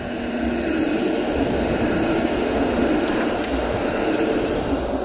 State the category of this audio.
Soundscapes > Urban